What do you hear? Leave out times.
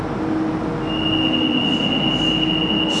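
An Alstom NS-16 rubber-tyred metro train stands at the platform with a steady electrical hum.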